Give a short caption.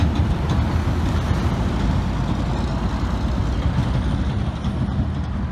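Heavy trucks and traffic passing on a road, diesel engines running over tyre and road noise.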